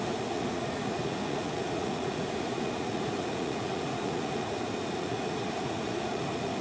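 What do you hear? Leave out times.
F-16 fighter jet engine running steadily at idle, a loud rushing noise with a high-pitched whine on top.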